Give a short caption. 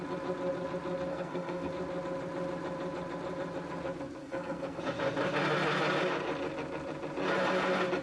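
Small metal lathe running steadily, with several held machine tones, as a cutting tool cuts a shallow marking groove into a spinning steel axle bar.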